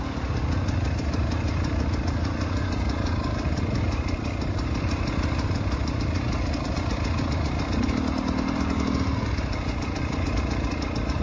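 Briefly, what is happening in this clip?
Dirt bike engine running while riding an off-road trail.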